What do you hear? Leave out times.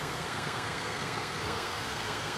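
Steady running noise of a large model-railway hall: HO-scale model trains running along the track, with a few faint clicks.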